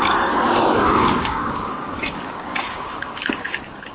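A car passing on the road, its tyre noise swelling to a peak about a second in and then fading away. Scattered light clicks and rattles from a bicycle ridden along the road shoulder.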